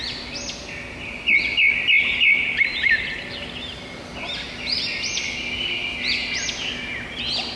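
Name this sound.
bird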